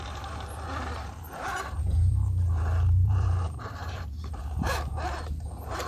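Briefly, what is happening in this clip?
RC rock crawler's brushless motor and gear drivetrain whining in stop-and-go spurts as it crawls over rock, with the tyres scraping and knocking on the stone.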